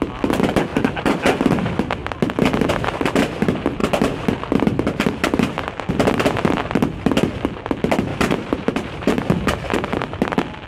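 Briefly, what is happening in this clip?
Fireworks display.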